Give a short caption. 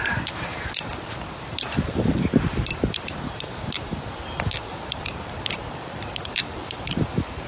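Butterfly knife (balisong) being flipped.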